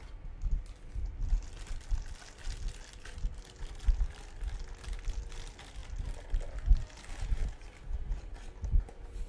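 Plastic packaging crinkling and rustling as it is handled, with irregular small knocks from the desk.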